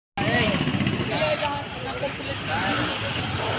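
Road traffic of motorbikes and scooters running, with people's voices talking over it.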